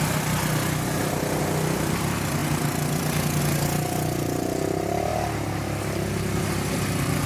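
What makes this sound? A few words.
ATV engine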